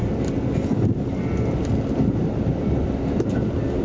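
KiHa 185 series diesel railcar running at speed, heard from inside the passenger cabin: a steady rumble of engine and wheels on rail, with a few faint clicks from the track.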